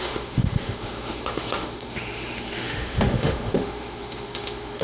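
Handling knocks of a NutriBullet cup packed with frozen banana being shaken and moved about. There are a few separate thuds and clunks, with a slightly longer knock near the end as the cup goes back on its base. A faint steady hum runs underneath.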